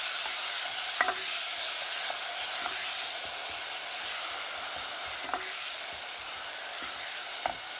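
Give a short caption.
Chopped onions sizzling in hot oil in an aluminium pot.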